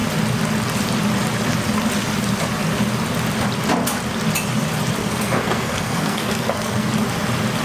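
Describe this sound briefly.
Hot oil sizzling steadily in large deep-fryers as battered chicken fries, over a steady low hum, with a few faint clicks.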